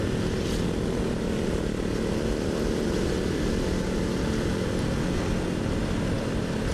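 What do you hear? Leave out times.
Sport motorcycle engine running steadily at cruising speed, mixed with heavy wind rush on the rider's microphone.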